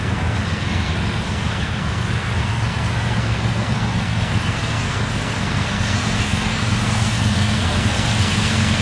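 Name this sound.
train horn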